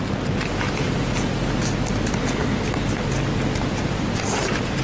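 Buttons of a Sony TV remote control being pressed: a run of small irregular clicks, two of them louder about three seconds in, over a low steady hum.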